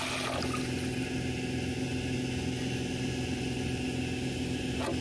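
Water being poured into an idli steamer pot, stopping about half a second in. After that a steady low hum carries on, with a single click near the end.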